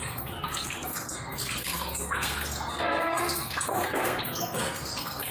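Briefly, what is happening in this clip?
Water splashing and trickling.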